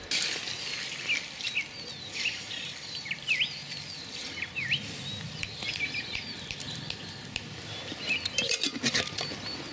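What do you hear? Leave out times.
Wild songbirds chirping and calling.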